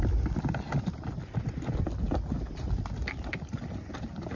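Hooves of a herd of Khillari cattle walking, an irregular run of clicks and knocks.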